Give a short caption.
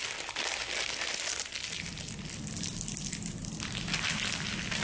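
Plastic bag crinkling and rustling as hands squeeze and knead marinated food inside it.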